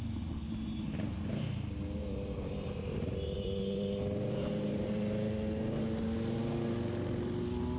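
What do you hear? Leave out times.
Sport motorcycle engine heard from the saddle at road speed, with rushing wind.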